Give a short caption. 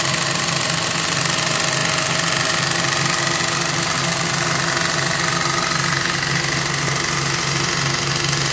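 Vertical Bing toy steam engines running steadily, driving belt-driven model workshop tools that load them down.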